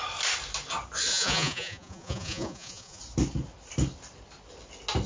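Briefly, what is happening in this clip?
Lightweight camera tripod being handled: a run of clicks and knocks from its legs, flip leg locks and head.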